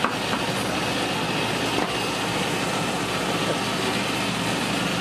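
Woodworking machine running steadily, a continuous motor hum and whir. The sound breaks off for an instant near the end.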